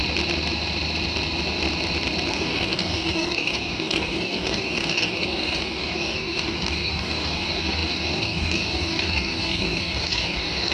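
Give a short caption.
Motorcycle under way on a rough country road: steady engine and wind noise with frequent small clicks and knocks from the bumpy surface.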